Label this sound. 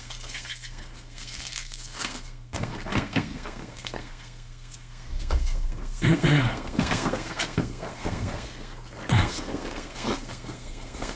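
handling noises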